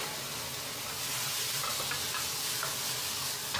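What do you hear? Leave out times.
Shrimp and vegetables sizzling in a hot wok with a steady hiss while a spatula stirs them. Scattered scrapes and clicks of the spatula against the wok come through.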